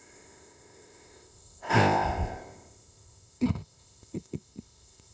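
A man's long, heavy breath out across the microphone about two seconds in, the loudest sound here. A little later a sharp click and then three quick short taps.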